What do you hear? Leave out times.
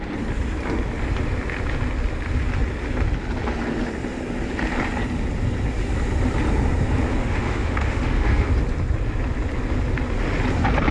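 Mountain bike riding fast down a dirt and gravel trail: wind buffeting the camera's microphone over tyres rolling on gravel, with a few sharp knocks from the bike over bumps.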